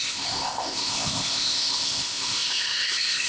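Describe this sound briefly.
Metal silencer parts being handled and worked by hand: scattered metallic clicks and scrapes over a steady hiss.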